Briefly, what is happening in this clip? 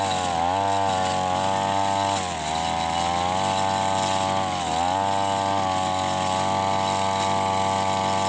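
Backpack brush cutter's engine running at high speed.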